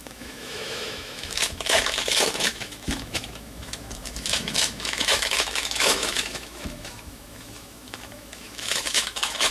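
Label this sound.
card pack wrapper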